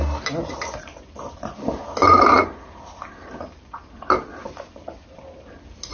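Maltese dog licking and smacking its lips after swallowing medicine: faint, scattered wet clicks, with one short louder sound with a steady pitch about two seconds in.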